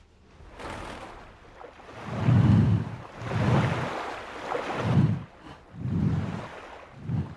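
Rushing surf-and-wind noise swelling in a series of low surges, about one a second at first and then quicker.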